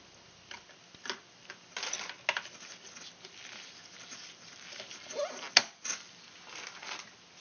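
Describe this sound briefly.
Small clicks, taps and scrapes of a laptop SO-DIMM memory module being handled and pushed into its memory slot.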